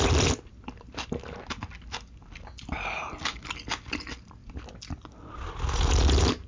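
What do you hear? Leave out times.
Close-miked chewing of a sushi roll, with a steady run of wet mouth clicks and soft crunches.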